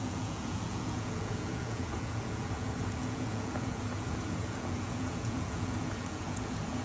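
Steady stovetop cooking noise: turkey strips and bell peppers sizzling in a frying pan and a pot of Spätzle boiling, over a low steady hum.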